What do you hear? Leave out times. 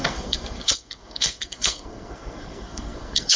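Slowed-down audio of an M44 Mosin-Nagant rifle shot.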